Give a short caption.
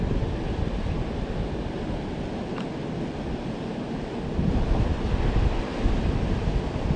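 Wind buffeting the microphone, a low rumbling rush that swells and fades, over moving water.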